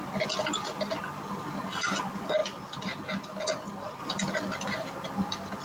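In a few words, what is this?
plastic cone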